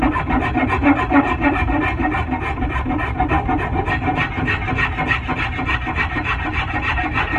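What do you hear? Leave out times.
A hand file rasping over the wooden end of an axe handle in quick repeated strokes, rounding off the handle's bulbous palm swell.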